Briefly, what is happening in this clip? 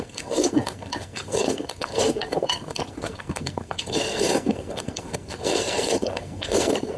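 Slurping and chewing of oily Nanchang mixed rice noodles, in many short irregular bursts, with wooden chopsticks clinking and scraping against a ceramic bowl.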